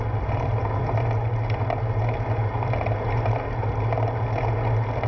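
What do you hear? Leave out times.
Steady rumble of a bicycle rolling along a wet paved path, picked up through a handlebar-mounted GoPro: tyre noise and road vibration coming through the mount, with faint scattered ticks.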